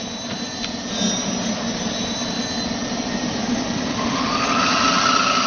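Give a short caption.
Brushed electric motor of a cordless Dremel rotary tool spinning a helicopter rotor.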